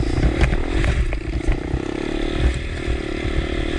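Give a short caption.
Motorcycle engine running steadily while riding a rough dirt trail, with scattered clatter and knocks from the bike over the ground.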